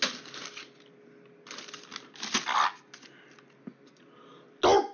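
Scattered rustles and sharp clicks of objects being handled by hand, then a person's voice near the end.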